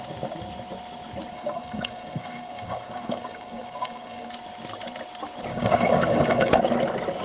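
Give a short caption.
Scuba diver's regulator underwater.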